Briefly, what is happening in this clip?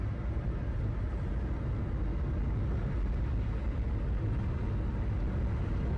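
Steady, loud road and wind rumble inside a moving car's cabin at highway speed.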